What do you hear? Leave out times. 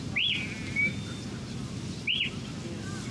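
Small birds chirping.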